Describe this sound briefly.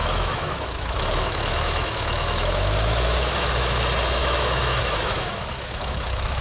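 T-40 tractor's air-cooled diesel engine running.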